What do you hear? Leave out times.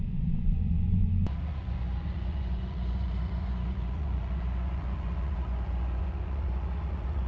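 John Deere farm tractor's diesel engine running steadily under load while mowing.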